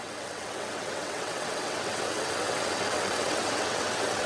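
Miele bagged cylinder vacuum cleaner switched on, its motor running up and the rush of air growing louder over the first two seconds, then running steadily.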